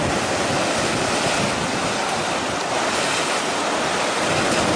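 Wind buffeting the microphone over the rushing of choppy sea. A steady noise that grows a little louder near the end.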